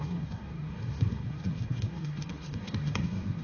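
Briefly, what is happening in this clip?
Light tapping and clicking of gloved hands working rolled biscuit dough on a worktop.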